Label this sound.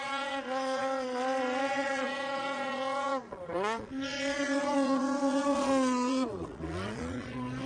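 snowmobile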